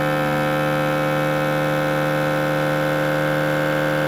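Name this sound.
vacuum sealer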